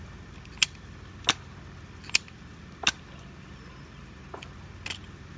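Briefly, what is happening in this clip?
A series of sharp pops at an even pace.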